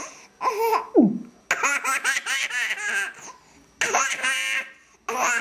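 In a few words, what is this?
baby laughter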